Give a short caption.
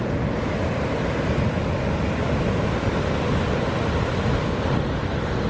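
Surf breaking steadily, with wind buffeting the microphone.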